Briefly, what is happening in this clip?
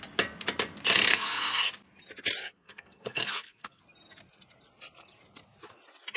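Cordless impact wrench with a 17 mm socket spinning off the front wheel's lug bolts in a few short bursts.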